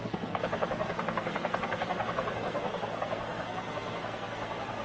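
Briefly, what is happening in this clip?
Helicopter rotor beating steadily overhead, a fast, even pulse that holds at the same level throughout.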